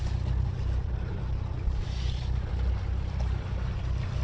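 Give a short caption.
Wind buffeting the phone's microphone: a steady low rumble.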